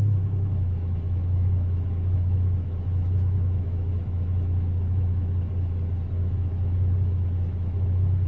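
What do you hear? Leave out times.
1964 Plymouth Valiant's 225 slant six idling at the exhaust while warming up after a cold start.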